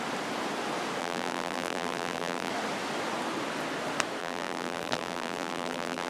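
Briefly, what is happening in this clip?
Fast-flowing creek rushing over rocks, a steady rush of water.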